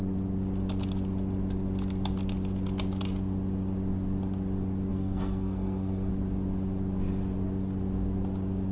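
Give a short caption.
Computer keyboard keystrokes and mouse clicks, scattered and sparse.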